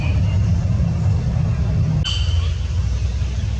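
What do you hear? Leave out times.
High-pitched animal calls, each clear with several pitches stacked.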